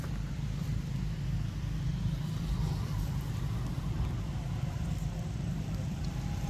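Steady low background rumble with a faint hiss over it, unchanging throughout.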